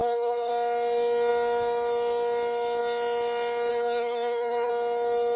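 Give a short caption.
ACA Cyclone 125 outdoor tornado warning siren sounding its steady alert signal.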